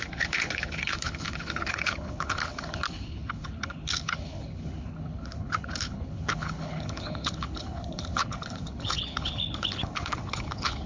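Toy fire truck parts clicking, tapping and knocking in the hands as they are fitted together, many short sharp clicks. About nine seconds in, a bird chirps a quick run of high, evenly spaced notes.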